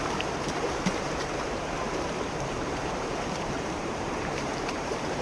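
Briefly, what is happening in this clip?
Shallow river running over a gravel bed, a steady rushing of water, with a couple of faint clicks.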